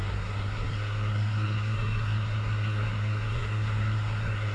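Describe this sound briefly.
Cessna U-206G Stationair's Continental flat-six engine and propeller droning steadily, heard from inside the cockpit on the landing approach.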